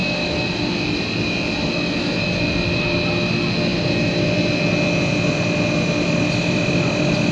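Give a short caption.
Four-screw cast stretch film machine running in production.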